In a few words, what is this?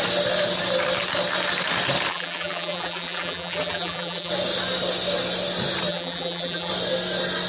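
plastic packaging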